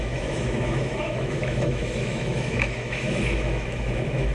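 Ice hockey play on an indoor rink: skates and sticks on the ice over a steady low hum, with a few faint clicks.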